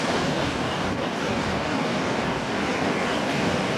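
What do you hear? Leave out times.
Surf washing steadily onto the beach, with wind buffeting the microphone.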